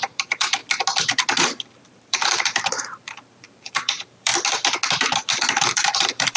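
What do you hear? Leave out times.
Fast typing on a computer keyboard, in bursts of rapid key clicks broken by short pauses.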